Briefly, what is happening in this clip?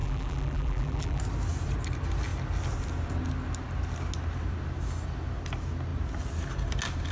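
Plastic back cover of a Samsung Galaxy A12 being pressed onto the phone's frame.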